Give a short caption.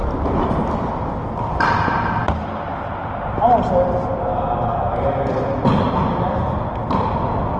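Racquetball being played in an enclosed court: sharp knocks of the rubber ball off racquets, walls and the hardwood floor at irregular intervals, each echoing in the hard-walled court, with indistinct voices between.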